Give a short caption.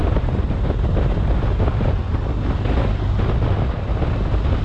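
Steady wind noise on the microphone of a moving BMW R1250GS adventure motorcycle, with the bike's boxer-twin engine running underneath.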